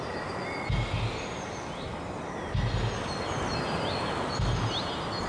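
Outdoor ambience: a steady hiss with birds chirping. Three low thuds about two seconds apart cut through it.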